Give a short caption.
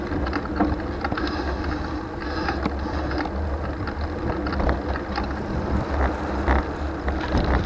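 Trek Dual Sport 4 hybrid bicycle being ridden along a road: a steady low rumble, with scattered knocks and rattles from the bike going over bumps.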